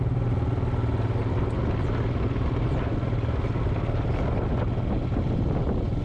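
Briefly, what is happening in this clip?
ATV engine running steadily while driving over grass, with a strong low hum.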